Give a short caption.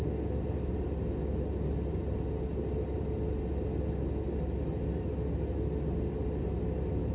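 Steady cabin noise of an Airbus A321neo in flight, heard from a window seat beside the wing: a deep, even rumble of airflow and the Pratt & Whitney PW1133G geared turbofan engines, with a steady hum.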